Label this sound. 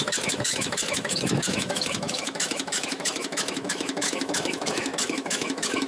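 diesel engine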